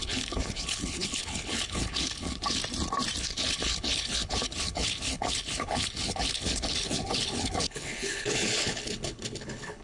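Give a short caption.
Hand-held grinding stone rubbed back and forth on a flat stone slab (sil-batta), crushing red chillies and spices.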